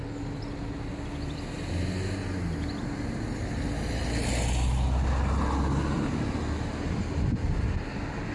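A road vehicle passing, its engine and tyre noise swelling to a peak about five seconds in and then fading, over a steady low hum.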